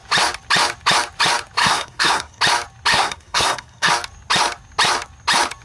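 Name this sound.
airsoft gun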